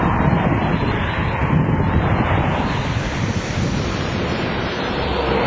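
Jet engine noise of a Boeing 777 climbing away after takeoff, a steady rumbling roar, mixed with strong wind buffeting the microphone.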